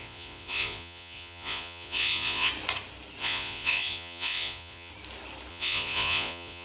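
Metal spatula scraping and stirring taro stalks in a steel kadai, in sharp irregular strokes about once a second, stopping about two-thirds of the way through.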